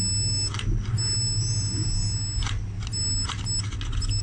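High-pitched whine from the transistor high-voltage oscillator of a 1970s Nordisk Instrumentfabrik Handy Meg megger. It cuts out and comes back several times, with a click at each break, and stutters in short bursts near the end. The megger is drawing far more current than its two small transistors should handle, which the owner takes for a fault.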